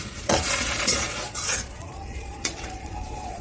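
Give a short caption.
Metal spatula stirring and scraping chopped leafy greens in a steel kadai, clattering against the pan while the greens sizzle as they fry.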